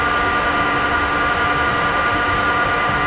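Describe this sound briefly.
Steady electrical hum: several unchanging high tones over a hiss, holding level without any change.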